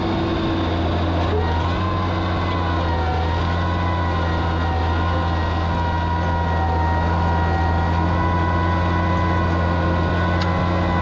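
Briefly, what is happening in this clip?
Oliver 77 tractor's six-cylinder engine running steadily under load as it pulls a plow through the soil.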